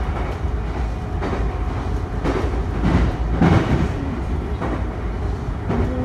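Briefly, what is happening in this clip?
Shinano Railway train running, heard from inside the carriage: a steady low rumble with repeated clicks of the wheels over the rails.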